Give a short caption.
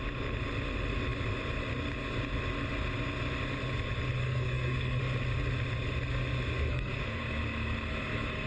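Motorcycle engine running at road speed, heard from the bike itself, under a steady rush of wind over the microphone.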